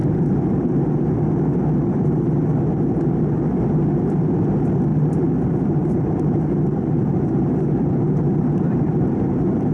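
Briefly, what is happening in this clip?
Steady cabin drone of a Fokker 70 in flight, heard inside the cabin beside its rear-mounted Rolls-Royce Tay turbofan, with a constant low hum under the rushing noise.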